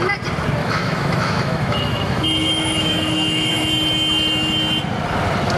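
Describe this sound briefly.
Street crowd chatter and passing traffic.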